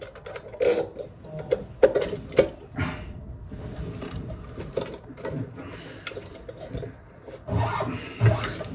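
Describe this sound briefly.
Hands working under a ceramic basin: braided stainless flexi hoses rubbing and knocking against the basin, and metal washers and nuts clicking as they are fitted onto a tap's fixing bolts. Irregular scrapes and clicks.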